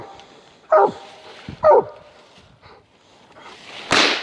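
Coonhound barking treed at the base of a tree, three short barks each dropping in pitch about a second apart, the sign that it has a raccoon up the tree. About four seconds in comes a brief, rough scraping noise, louder than the barks around it.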